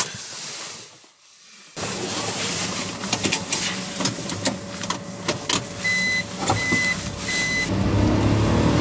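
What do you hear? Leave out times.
Sounds of a car being got into and started: a click and handling noises, one heavy thump like a car door shutting.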